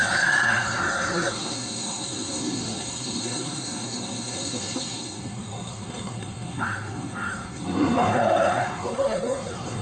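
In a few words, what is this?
rooster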